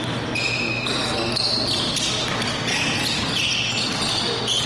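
Basketball being dribbled on a hardwood gym floor, with sneakers squeaking in many short, high chirps as players cut and defend. A steady low hum runs underneath.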